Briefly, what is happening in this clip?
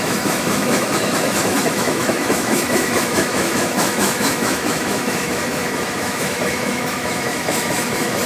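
Loaded coal hopper cars of a freight train rolling past: a steady rumble and rattle of steel wheels on rail, with quick repeated clicking.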